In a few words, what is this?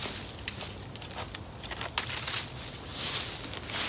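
leaf litter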